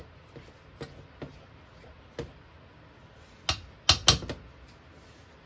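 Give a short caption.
A silicone spatula stirs sauce in a stainless-steel saucepan, making light scattered clicks and knocks against the pan.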